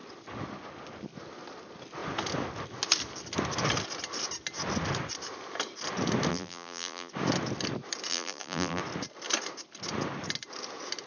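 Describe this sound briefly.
Mountain bike riding fast down a dirt singletrack: a steady clatter and rattle of the bike over bumps and roots, with tyre noise and repeated gusts of wind buffeting the microphone.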